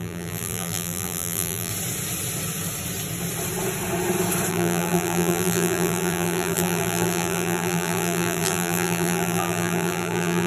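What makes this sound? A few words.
range hood fan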